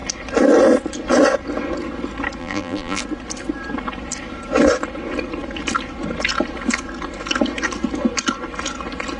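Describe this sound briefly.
Mouth sounds of eating hot dry noodles and eel: steady wet chewing and lip smacks, with about seven louder slurps of noodles spread through.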